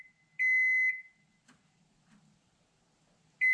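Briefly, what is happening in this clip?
John Deere 318D skid steer's cab warning beeper sounding with the key on.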